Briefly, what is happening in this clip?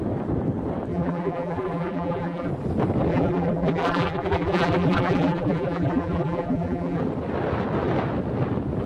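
Wind rushing over the microphone of a camera on a moving vehicle, with road noise underneath.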